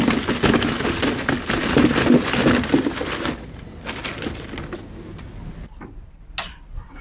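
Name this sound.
plastic bag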